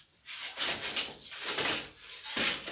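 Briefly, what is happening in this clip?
Wooden cot parts knocking and scraping together as a slatted side panel and the base are handled and fitted into the crib frame.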